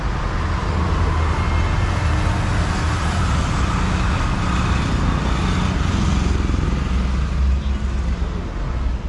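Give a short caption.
Road traffic noise from cars passing on a road, with a steady low rumble.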